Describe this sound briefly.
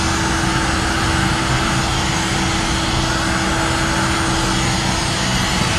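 Heat gun blowing steadily with a constant hum, heating window tint film on a car's front windshield to shrink it to the glass's curve.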